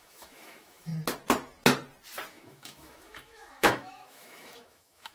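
A handful of sharp knocks and clicks as equipment is handled next to a toilet and the plastic toilet seat lid is lifted. The loudest comes about one and a half seconds in, with another about three and a half seconds in.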